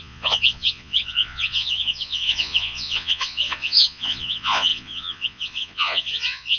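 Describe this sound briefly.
Chicks peeping without a break in quick, high chirps as they feed, with a hen clucking now and then and a few sharp knocks.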